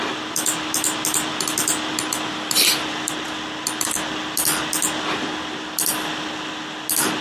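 Irregular clicks and taps of a computer keyboard and mouse, sometimes in quick runs, over a faint steady hum.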